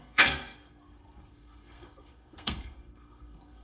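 Two sharp metallic clanks from hand tools being handled under a car, each with a short ring. The first, about half a second in, is the loudest; the second, softer one comes a little before three seconds.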